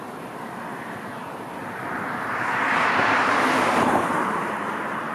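Strong dust-storm wind rushing across open farmland. A gust swells to a loud peak about two and a half to three and a half seconds in, then eases off.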